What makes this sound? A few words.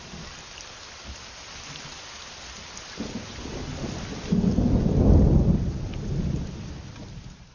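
thunderstorm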